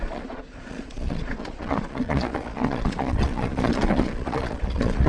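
Mountain bike rolling fast down a dry dirt trail: constant rattling and clattering from the bike, with many short knocks as it goes over roots and bumps, and a low rumble of the tyres on the dirt.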